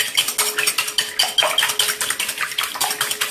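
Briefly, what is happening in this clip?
Wire balloon whisk beating eggs in a glass bowl.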